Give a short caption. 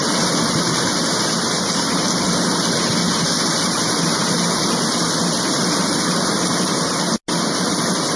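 Heavy rain in a thunderstorm.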